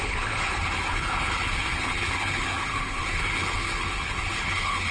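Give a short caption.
Sidecar motorcycle's engine running as it pulls away at low speed, with low wind rumble on the helmet microphone.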